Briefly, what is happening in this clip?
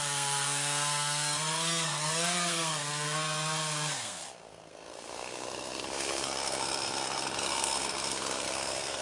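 Gas chainsaw cutting into a large pine trunk. The engine pitch rises and falls repeatedly as it revs and bogs under load, in two spells of cutting with a steadier running stretch between them.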